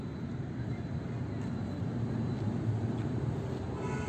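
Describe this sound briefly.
Road traffic.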